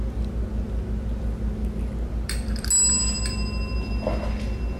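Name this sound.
service bell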